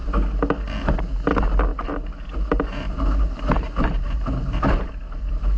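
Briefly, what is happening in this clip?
Water rushing and splashing along the hulls of a Nacra 17 racing catamaran sailing fast under spinnaker, in an uneven wash with frequent surges as the hulls hit the chop. Under it runs a steady low rumble of wind buffeting the microphone.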